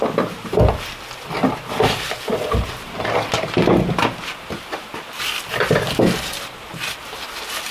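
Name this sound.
stones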